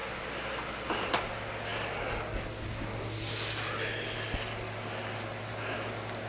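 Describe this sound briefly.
A steady low electrical hum from the freshly plugged-in turntable and LED light kit, with a few light clicks and handling knocks.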